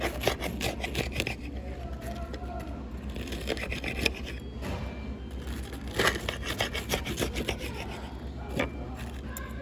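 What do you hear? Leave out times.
Table knife sawing through a crisp breaded pork cutlet on a plate, in three spells of quick rasping strokes.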